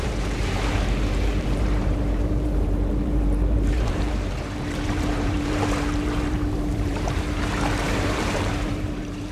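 Small waves washing onto a sandy river shore, rising and falling in swells, with wind rumbling on the microphone for the first half. A thin steady hum runs underneath, and the sound fades out at the very end.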